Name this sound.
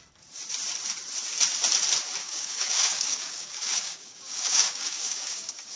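packaging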